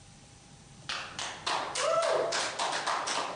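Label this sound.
applause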